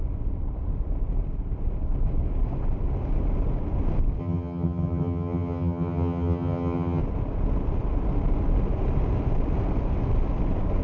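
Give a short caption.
Steady road noise inside a moving car's cabin: tyre rumble and engine heaviest in the low end, with a rushing hiss above that drops and returns a few times.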